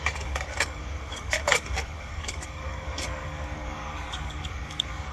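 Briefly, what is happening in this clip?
Metal cooking utensils clinking against a pot: a handful of sharp, separate clicks.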